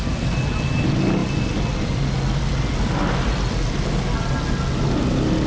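Road traffic: a steady low rumble of vehicle engines, with a thin high tone near the end.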